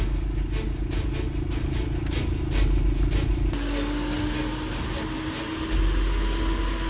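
Van engine and road rumble, heard first from inside the cabin with rattling, then from outside after about four seconds as the van drives off, its engine note rising slightly.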